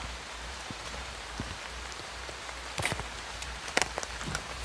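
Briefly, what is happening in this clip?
Close-miked paper stickers being peeled and placed with metal tweezers.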